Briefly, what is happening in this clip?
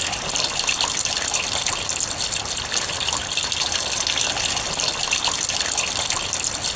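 Light rain falling into a puddle: a steady patter of many small drops splashing on the water, with no build or let-up.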